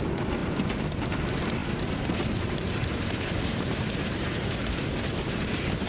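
PKP Ol49 2-6-2 steam locomotive running at speed, heard from beside the cab with heavy wind noise on the microphone: a loud, dense, steady rush of engine and wind.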